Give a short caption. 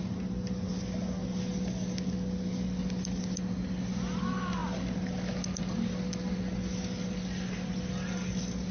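A steady low machine hum holding one pitch throughout.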